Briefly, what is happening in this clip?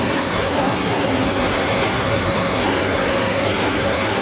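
Sawmill chain transfer deck running: a loud, steady rattle and clatter of the conveyor chains with a steady hum.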